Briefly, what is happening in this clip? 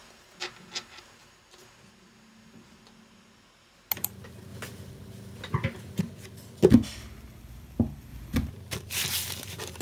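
Paper packaging being handled and torn open: crinkling and tearing, with knocks of items set down on a desk.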